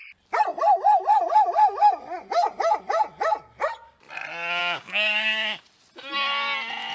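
A dog yelping rapidly, about five short high yelps a second for some three seconds, then a sheep bleating three times in long wavering calls.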